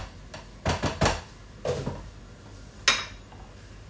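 Spoon knocking and scraping against a cooking pan while vegetables are stirred and turned: a few sharp strokes in the first two seconds, then a single bright clink about three seconds in.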